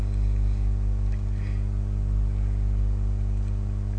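Steady electrical mains hum with its overtones, unchanging throughout, with a couple of faint ticks about one and a half seconds in.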